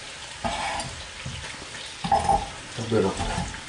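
Food frying in a pan with a steady sizzle, and a brief louder sound about two seconds in.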